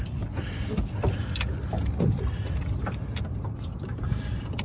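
Low steady rumble with scattered light knocks and rustles as a landing net holding a blue catfish is handled on a boat deck.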